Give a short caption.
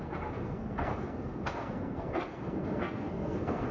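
Škoda 15T low-floor trams rolling past over a temporary surface-laid "Californian" crossover, the wheels clattering over its switch and rail joints with many sharp clicks. A brief high squeal comes late on.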